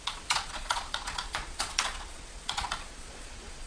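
Typing on a computer keyboard: a run of quick, irregularly spaced keystrokes as a short name is typed in.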